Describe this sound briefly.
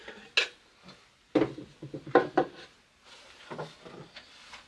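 A metal tin can and the plastic parts of a cordless paint sprayer being handled on a wooden workbench, as the sprayer's plastic cup is taken off and the can's lid is worked open: an irregular run of clinks, knocks and scrapes.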